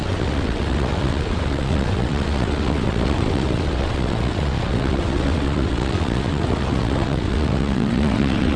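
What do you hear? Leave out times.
Steady wind buffeting on a hood-mounted camera of a car driving at road speed, with road and engine noise underneath.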